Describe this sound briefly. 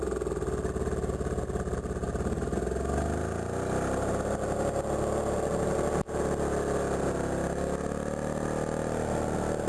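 Fahr KT 10 D single-axle tractor's engine.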